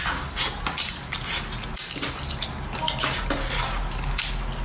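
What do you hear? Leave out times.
Close-up chewing and wet mouth sounds of eating fish and rice, with frequent short clicks of wooden chopsticks against a ceramic bowl, over a low steady hum.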